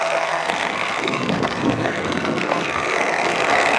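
Control-line aerobatic model plane's small engine buzzing at a steady high pitch, fading and swelling as the plane circles on its lines.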